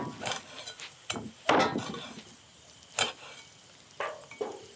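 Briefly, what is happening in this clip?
A heavy cleaver chopping common butterfly lizards on a chopping block: sharp, irregular chops, some in quick pairs.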